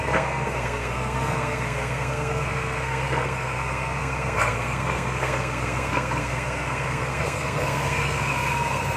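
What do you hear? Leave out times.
Sumitomo long-reach excavator's diesel engine running steadily as the machine works, with a few short knocks.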